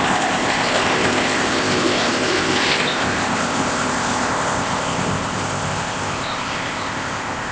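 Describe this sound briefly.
Heavy lorries driving past one after another: diesel engines running under a steady rush of tyres on the road.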